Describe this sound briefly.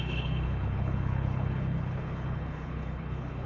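Street traffic: a steady low engine rumble from vehicles idling and passing, over a general city-street hum.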